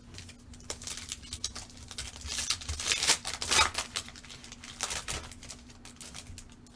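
Foil wrapper of a 2011 Panini Crown Royale football card pack being torn open and crinkled, loudest in the middle, followed by softer rustling as the cards are slid out and handled.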